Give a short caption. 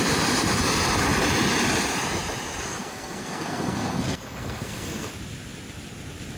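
Ocean surf breaking and washing up a sand beach, with wind buffeting the microphone.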